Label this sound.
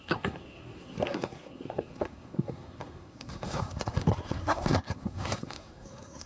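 fish splashing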